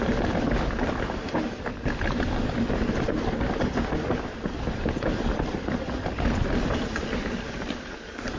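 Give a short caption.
Forbidden Dreadnought mountain bike descending a rough trail, heard from a chest-mounted action camera: tyres running over rough ground, with dense rattles and knocks from the bike throughout.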